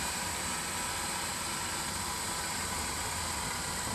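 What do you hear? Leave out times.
GTD-350 helicopter gas turbine being spun up on its starter during a propane-fuelled start attempt: a steady whine with several gently drifting tones.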